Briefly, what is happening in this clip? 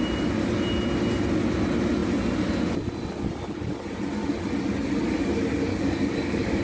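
KLIA Transit electric train at a station platform with a steady running hum.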